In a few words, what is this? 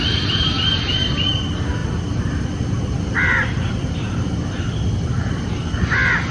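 crow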